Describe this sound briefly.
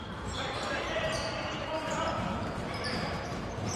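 Basketball game play in a large gym: a basketball bouncing and dribbling on the hardwood court, with players' voices calling out, all echoing in the hall.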